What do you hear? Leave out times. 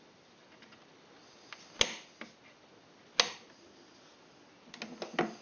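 Sharp plastic clicks from a Bosch Tassimo T40 pod coffee machine being handled.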